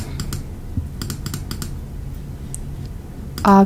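Light clicks of a computer mouse, about half a dozen in quick succession, then a few more a second later: repeated clicking with Inkscape's zoom tool to zoom out.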